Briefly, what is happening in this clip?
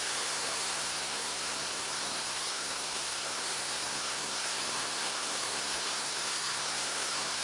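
Le Maitre long-duration silver mini gerb cartridge (1231L) igniting with a sharp crack.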